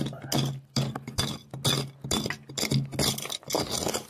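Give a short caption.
Rocks and gravel clattering and clinking against each other and against the steel rails of a grizzly, as packed material is broken up from underneath and knocked through the bars.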